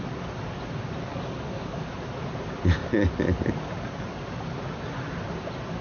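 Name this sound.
laughter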